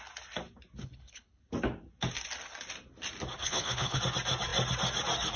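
Chalk pastel rubbed rapidly back and forth over tracing paper on a tabletop, coating it to make a carbon transfer sheet; the strokes begin about halfway in and keep an even quick rhythm. Before that, light paper handling with a short knock about two seconds in.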